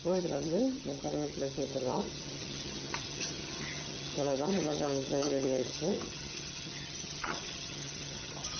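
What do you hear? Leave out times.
Potatoes sizzling as they fry in a stainless steel kadai, with a metal spoon stirring them and clinking and scraping against the pan.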